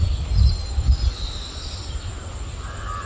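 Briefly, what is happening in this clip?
Crows cawing in short series of four or five calls, with smaller birds chirping and a steady high insect drone underneath.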